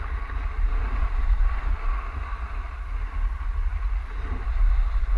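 Wind buffeting a helmet-mounted GoPro's microphone as the skier glides downhill, a gusty low rumble over the hiss of skis sliding on packed snow.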